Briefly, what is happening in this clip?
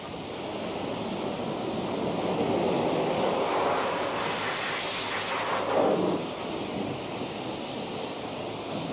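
High-pressure washer jet from a self-service car-wash lance spraying water onto a mini excavator's boom and bucket, rinsing off loosened grease. A steady hiss grows fuller and louder in two long stretches while the spray strikes the metal close by.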